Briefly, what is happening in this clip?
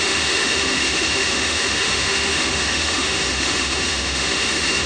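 Space Shuttle solid rocket booster burning during powered ascent after throttle-up, heard through the booster's onboard camera as a steady, unbroken roar.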